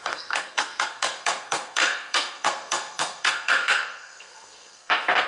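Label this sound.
clutch parts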